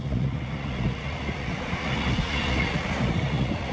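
Passenger train running past along the platform close by: a steady rumble of wheels on rail, with a higher rushing sound that is loudest about one and a half to two and a half seconds in.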